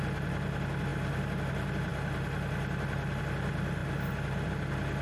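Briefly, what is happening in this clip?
Tractor engine idling steadily with a low, even hum.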